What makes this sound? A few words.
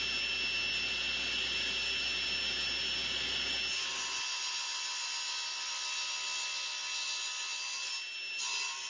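table saw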